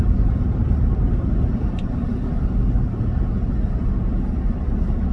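Steady low rumble, with one faint click about two seconds in.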